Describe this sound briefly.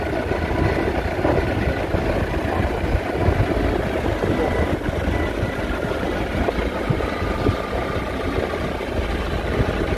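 Clark C30 forklift engine running steadily as the truck is driven at low speed.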